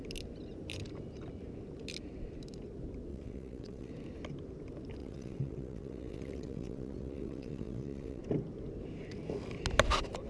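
Steady low rush of water moving against a small skiff's hull, with scattered light clicks from handling the fishing line and spinning reel, and a louder knock against the boat near the end.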